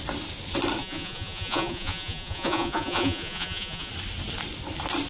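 Chopped onion, carrot and green capsicum sizzling in oil in a stainless-steel kadhai, with a spatula scraping and tapping the pan about twice a second as the vegetables are stir-fried on medium heat. The sound cuts out for a moment near the end.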